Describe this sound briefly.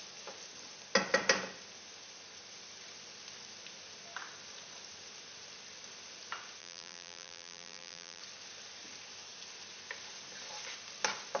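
Chopped onion sizzling steadily in hot oil in a nonstick wok.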